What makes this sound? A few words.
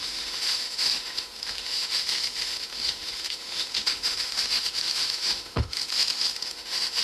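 plastic bag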